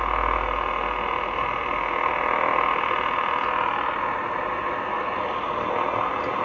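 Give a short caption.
Shortwave receiver audio on the 20-metre band: steady band noise carrying an over-the-horizon radar signal, sounding very like the old Soviet Duga 'woodpecker'. The operator presumes it is the newer Russian over-the-horizon radar.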